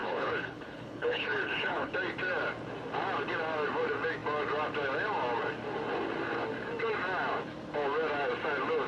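Another station's voice coming in over a Galaxy CB radio, talking in runs with short pauses, over a steady hiss.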